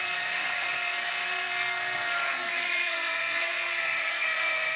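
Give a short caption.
Corded electric drill boring down into a block of wood, its motor whining steadily under load.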